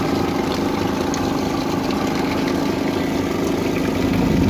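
A boat's engine idling with a steady hum, growing a little louder near the end.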